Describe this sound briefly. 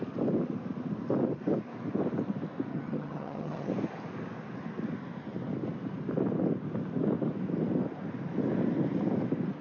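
Wind buffeting a phone's microphone while cycling along a road.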